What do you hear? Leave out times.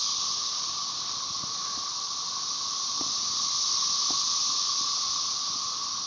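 Chorus of Magicicada tredecassini, the 13-year cassini-type periodical cicadas.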